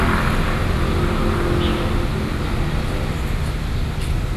鹽埕區新化里, Kaoshiung City - Morning pier
Birds singing, Morning pier, Sound distant fishing, People walking in the morning
14 May, 06:24